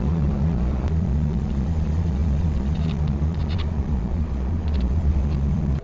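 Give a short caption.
A car driving along a road: a steady engine drone with a low hum and road rumble.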